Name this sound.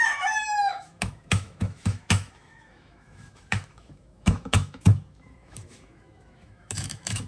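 rooster; knife chopping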